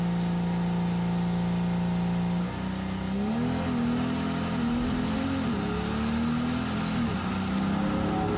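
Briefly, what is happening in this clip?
Diesel pickup truck's engine at a drag strip.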